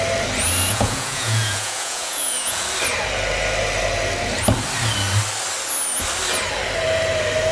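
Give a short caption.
Cordless drill boring a row of holes through a 2-inch-thick sawn timber joist with a 22 mm Irwin 6X tri-flute auger bit.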